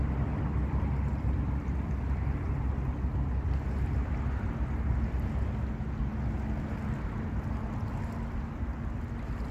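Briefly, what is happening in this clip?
Distant motorboat engine droning steadily and slowly fading, over wind and open-water ambience.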